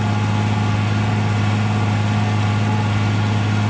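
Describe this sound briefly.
Farm tractor engine running at a steady speed, heard from the operator's seat.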